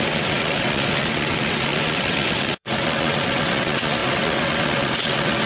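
A vehicle engine idling steadily, with an even low throb. The sound cuts out for a moment about three seconds in.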